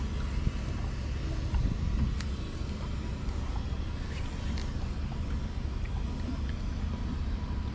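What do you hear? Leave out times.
Low steady hum of an Evinrude outboard motor idling, with wind on the microphone and a few faint light ticks.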